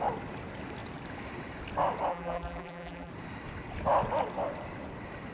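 A dog barking in quick runs of three or four barks, a run about every two seconds, over a steady background hiss.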